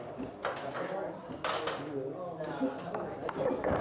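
A stepladder clattering and knocking as it is handled, with several sharp clanks, the loudest about one and a half seconds in, over murmuring voices.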